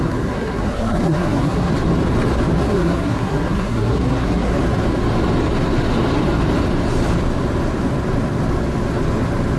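Cabin noise of the Kintetsu Aoniyoshi limited express train running slowly: a steady low rumble of wheels on rails, with a single sharp knock about half a second in.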